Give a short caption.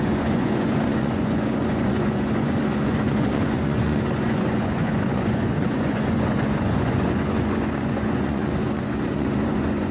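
Helicopter hovering, a steady, unbroken rotor and engine noise with a constant low hum, heard from on board.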